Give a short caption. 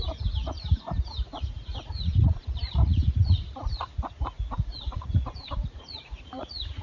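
A flock of chickens clucking busily while being fed.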